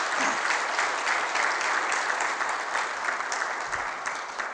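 Audience applauding: a dense run of hand claps that eases off toward the end.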